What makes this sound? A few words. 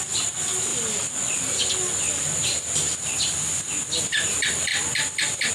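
animal call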